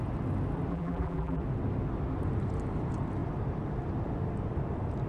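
Steady low rumble of a passing container ship's engine and propeller.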